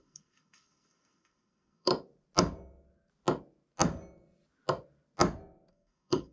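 Hammer striking a steel centre punch into a steel bar, deepening the punch marks for drilling: a few faint taps as the punch is set, then sharp, ringing metal-on-metal blows in pairs about half a second apart, seven in all.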